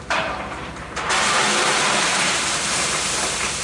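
A road vehicle driving past, its engine and tyre noise becoming suddenly louder about a second in and staying loud.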